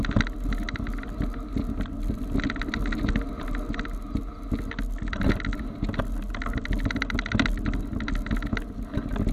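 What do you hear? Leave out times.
Mountain bike riding along a dirt forest singletrack: tyres rolling over packed dirt and dry leaves while the bike rattles and clatters over bumps, under a steady low rumble.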